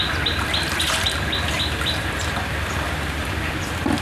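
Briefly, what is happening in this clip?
A bird calling in a quick run of about nine short, high, evenly repeated notes, over a steady background hum of the forest.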